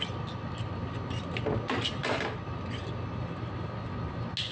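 A few short knocks and rustles from hands handling the wiring work, a cluster about two seconds in and one more near the end, over a steady background hum.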